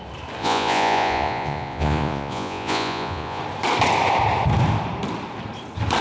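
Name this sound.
squash ball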